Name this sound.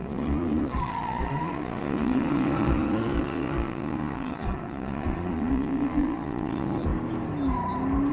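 car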